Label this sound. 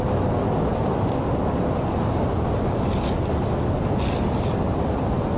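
bird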